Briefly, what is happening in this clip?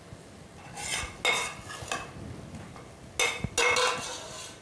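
Stirring in a stainless steel pot: a metal ladle clinking and scraping against the pot's side in four short bouts.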